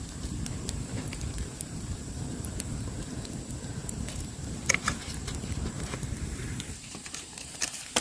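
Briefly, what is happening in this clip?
Spice seeds being pounded with a pestle in a bamboo-tube mortar.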